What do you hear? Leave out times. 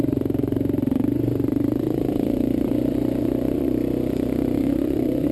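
Dual-sport motorcycle engine running steadily under load as the bike climbs a rocky dirt trail.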